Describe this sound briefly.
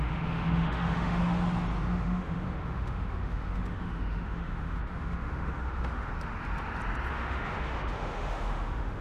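Road traffic going past.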